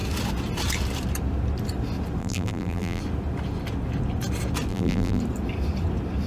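A person biting into a toasted sub sandwich and chewing it, with small crunches and crackles of the bread over a steady low hum.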